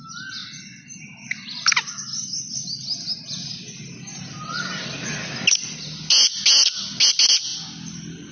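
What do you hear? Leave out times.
Black francolin calling.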